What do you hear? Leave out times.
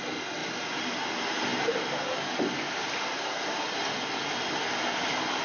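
Bathtub faucet running steadily, water splashing into the tub.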